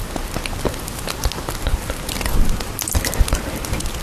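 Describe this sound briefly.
Wood fire crackling.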